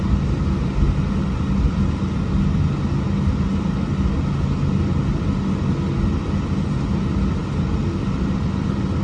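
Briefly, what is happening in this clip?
Steady low rumble and hum of a jet airliner taxiing, heard from inside the passenger cabin with the engines near idle.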